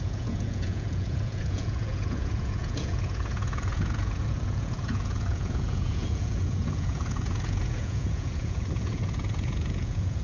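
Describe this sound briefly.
Ferguson TE20 tractor engine idling steadily.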